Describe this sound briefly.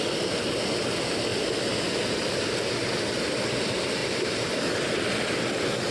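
Creek water spilling over a low cascade of logs and rocks, a steady rushing.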